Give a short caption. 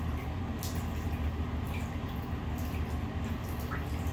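Small splashes and drips of water as a group of ducklings paddle and dabble in a shallow bathtub, with scattered light ticks over a steady low hum.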